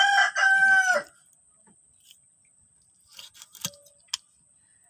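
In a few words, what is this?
rooster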